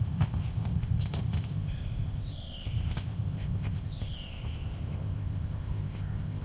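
Scattered light ticks and crackles of dry leaves and palm frond as a baby monkey handles and climbs on them, over a steady low hum. Two short high calls, each sliding downward, come about two and a half and four seconds in.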